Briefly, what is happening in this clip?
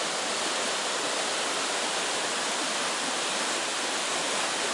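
Tall tiered waterfall and the rocky stream below it, a steady rush of falling and cascading water.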